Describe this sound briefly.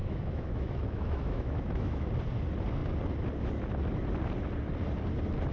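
Steady wind rush buffeting the microphone on a moving motorcycle, mixed with the bike's running and road noise, heaviest in a low rumble.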